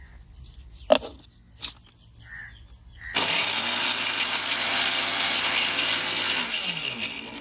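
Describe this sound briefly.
Electric mixer grinder with a steel jar grinding biscuits to powder.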